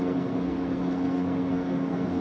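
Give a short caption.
Steady machine hum holding one pitch, like a fan or appliance running.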